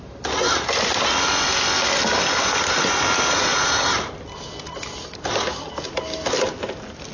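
Electric motors and gears of an RC excavator running steadily for about three and a half seconds as the arm swings and works. After that it is quieter, with soil falling from the bucket into a toy dump truck's bed and a few short knocks.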